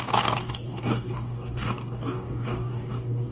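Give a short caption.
Crisp crunching as a homemade fried tortilla chip topped with taco meat is bitten and chewed.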